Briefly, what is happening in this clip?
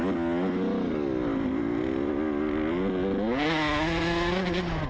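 Dirt bike engine revving hard and easing off over and over as it is ridden across dirt mounds.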